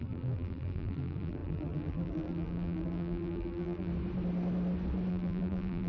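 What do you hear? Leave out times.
EN57 electric multiple unit pulling out and picking up speed, heard from inside the carriage: a low rumble of wheels on track with a motor hum that climbs steadily in pitch as it accelerates.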